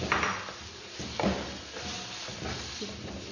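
Chicken pieces and ginger paste sizzling in hot oil in a non-stick wok while a wooden spoon stirs them. The spoon scrapes across the pan a couple of times.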